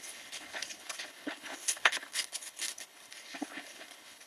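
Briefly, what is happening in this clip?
Soft rustling and scattered sharp crackles of dry potato tops and soil being handled as potatoes are dug out by hand.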